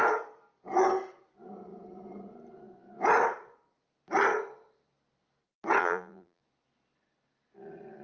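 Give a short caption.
Dog barking, first in quick runs of four or five barks.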